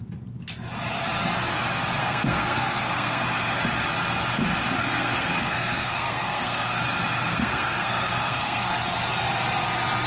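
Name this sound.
hair dryer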